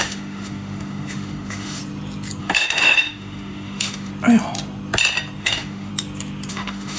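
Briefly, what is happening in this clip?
Cooked oyster shells clacking and scraping against each other and a ceramic plate as they are prised open by hand: a handful of sharp clicks and short clatters spread through, over a steady low hum.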